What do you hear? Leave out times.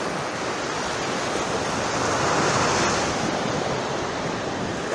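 Sea waves washing in.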